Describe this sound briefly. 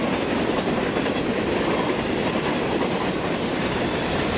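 Empty Herzog ballast hopper train passing close at high speed: a steady, loud rush and clatter of steel wheels on the rails and rattling empty cars, beginning just as the two diesel locomotives go by.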